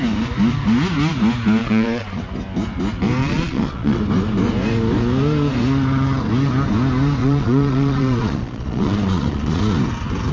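Honda Trail 125's single-cylinder four-stroke engine on its stock exhaust, revved up and down in repeated quick throttle blips, with a steadier pull through the middle.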